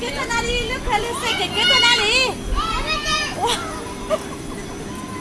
Parc de la Villette, Avenue Jean Jaurès, Paris, France - Parc de la Villette 1
recorded w/ Zoom H4n
2 August 2014